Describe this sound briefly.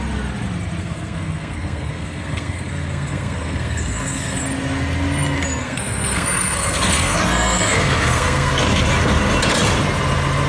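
Bridgeport split-body automated side-loader garbage truck driving up and slowing to the curb, its diesel engine running.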